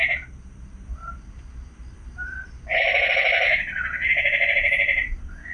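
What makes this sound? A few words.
frog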